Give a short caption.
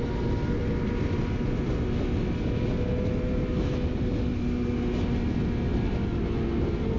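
BMW S1000RR's inline-four engine pulling at highway speed, its note slowly rising as the bike speeds up, under heavy wind rushing over the helmet microphone.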